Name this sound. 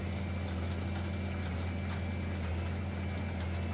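tractor engine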